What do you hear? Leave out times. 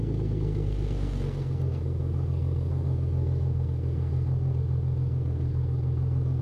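Infiniti Q50's engine idling right after a cold start, heard at the exhaust tips.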